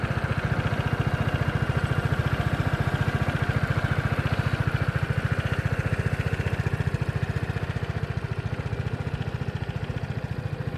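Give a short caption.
Piaggio Vespa GTS 300 Super's single-cylinder four-stroke engine idling steadily.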